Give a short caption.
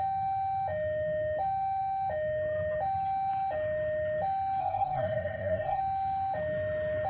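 A railway level-crossing warning bell sounds a steady alternating two-tone ding-dong, meaning a train is about to pass.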